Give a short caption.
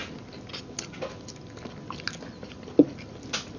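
People biting and chewing crispy breaded fried chicken and chicken nuggets, the crust crunching and crackling in irregular bites.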